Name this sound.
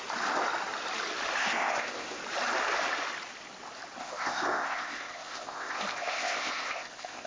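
waves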